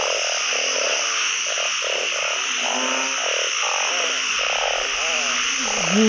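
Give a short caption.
Dense chorus of many narrow-mouthed frogs (oung) calling at once, overlapping croaks with a steady high drone above them.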